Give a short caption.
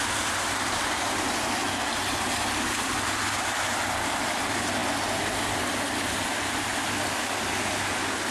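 Steady city traffic on rain-soaked roads: tyres hissing on wet tarmac as cars pass.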